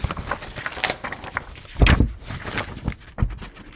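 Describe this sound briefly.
Three-hole paper punch worked with no paper in it.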